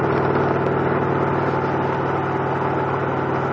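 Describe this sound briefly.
Victory Cross Roads motorcycle's V-twin engine running under way on the road, with wind rush over the bike.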